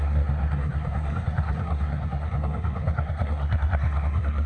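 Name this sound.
diesel engine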